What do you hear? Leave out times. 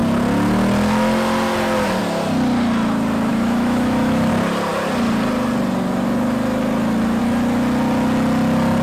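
Chevrolet Camaro convertible's engine held at high revs during a stationary burnout, rear tyres spinning. It is very loud and steady, with the pitch wavering up and down as the throttle is worked.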